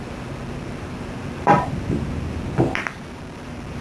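A pool cue tip strikes the cue ball with a sharp click at a little under lag speed, played with high right english. About a second later there is a softer knock as the cue ball kicks off the cushion, then a sharp, ringing click as it hits the 7 ball, with a faint knock just after. A low room hum runs underneath.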